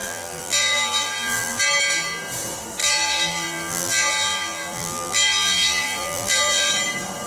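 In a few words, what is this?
locomotive bell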